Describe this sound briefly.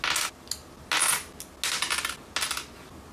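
Small hard plastic parts of a Kato N-scale platform kit clicking and clattering in the hands as they are snapped off a sprue and fitted together. Scattered single clicks.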